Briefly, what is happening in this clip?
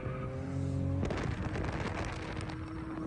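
Drift car's engine revving up and down again and again while its tyres squeal and screech through the slides, heard from inside a car's cabin.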